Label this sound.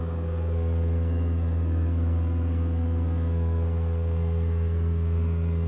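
loader engine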